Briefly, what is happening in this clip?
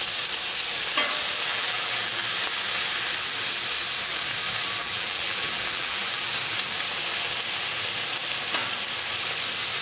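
Diced ham sizzling steadily in canola oil on a hot steel flat-top griddle, with a metal spatula scraping across the griddle surface a few times as it spreads and turns the ham.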